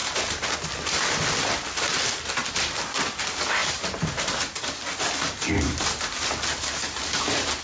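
A litter of young puppies scuffling about, with many small clicks and scratches and a few faint puppy sounds. There is a soft thump about three-quarters of the way through.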